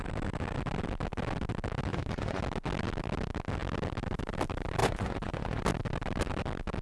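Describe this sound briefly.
Loud, steady wind rush on the onboard camera microphone of an RC RV-8 foam model plane in flight.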